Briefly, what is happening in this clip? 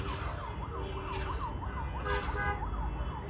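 An emergency-vehicle siren yelping.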